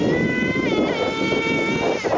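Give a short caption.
HPI Savage SS 4.6 nitro RC monster truck's small two-stroke glow engine revving up and down over and over in a high-pitched whine, with short stretches held at a steady top pitch between quick drops off the throttle.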